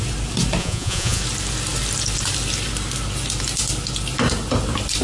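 Mustard seeds in hot oil in a kadai over a low frying sizzle, beginning to pop: sharp crackles that come louder and more often toward the end, the sign that the oil is hot enough for tempering.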